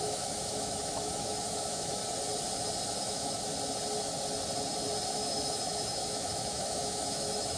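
Boeing 737 MAX 8's CFM LEAP-1B turbofan engines idling: a steady jet whine with a few faint held tones over a rushing hiss.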